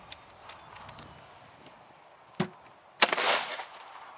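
A 12-gauge Mossberg 500 pump shotgun with a breacher barrel fires birdshot into a solid-core wooden door with its muzzle held against it: a sharp knock, then about half a second later a single loud blast with a short noisy tail.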